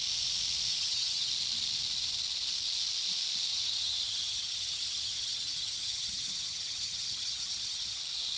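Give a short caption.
Rattlesnake shaking its tail rattle, a defensive warning.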